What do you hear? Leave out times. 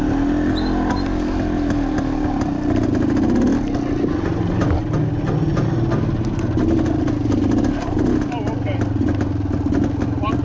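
1982 Fantic 240 trials bike's single-cylinder two-stroke engine running at low revs while it picks its way slowly over rocks and dirt, the revs rising and falling briefly a few times as the throttle is worked.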